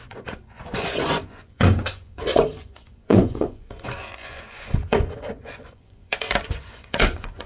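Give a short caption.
Cardboard headphone packaging being handled and opened.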